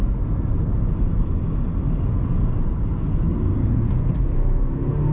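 Car driving on the road: a steady low rumble of engine and tyre noise. About four and a half seconds in, an engine note comes up and rises in pitch as the vehicle speeds up.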